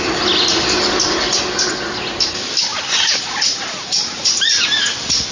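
Forest wildlife ambience: short high chirps repeating about two or three times a second, with a few lower sliding calls near the middle and a faint steady hum under the first half.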